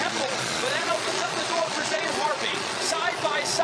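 A pack of dirt-track Pro Mod race cars running hard through a turn, several engines overlapping with their pitch rising and falling as the drivers work the throttle.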